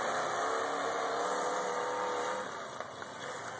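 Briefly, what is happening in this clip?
Demolition derby cars' engines running and revving together as a dense, continuous din.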